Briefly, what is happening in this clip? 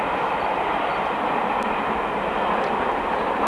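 Steam-hauled train running away into the distance: GWR Castle class 4-6-0 No. 5043, a four-cylinder locomotive, working hard on a climb, with its coaches rumbling over the viaduct.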